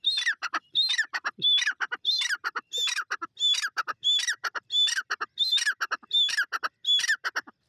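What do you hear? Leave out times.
Grey francolin (teetar) calling loudly.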